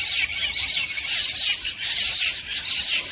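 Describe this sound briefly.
Jungle bush quail calling.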